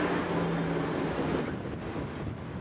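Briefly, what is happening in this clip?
A procession of large farm tractors, John Deeres among them, driving past one after another, their diesel engines running loud and steady.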